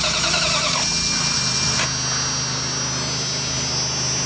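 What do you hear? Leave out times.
1997 Dodge Ram's 5.2-litre V8 cranked over by its starter motor on a nearly dead battery during a compression test of cylinder 5.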